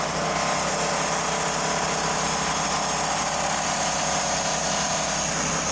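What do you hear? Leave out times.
An engine running steadily with a constant low hum. A high-pitched whine on top drops out and returns several times.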